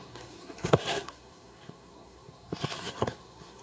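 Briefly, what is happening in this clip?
Handling noises.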